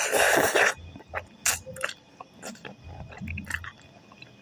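A loud slurp of ramen noodles, about a second long, followed by quieter wet chewing with small mouth clicks.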